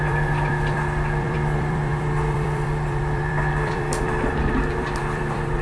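A vehicle engine idling with a steady hum, and a few light clicks about four seconds in.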